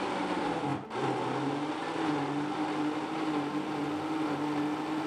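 Tefal Blendforce countertop blender motor running at speed, its blades churning a wet spice paste of aromatics and water. The sound dips briefly about half a second in, then runs on at a steady, slightly lower pitch.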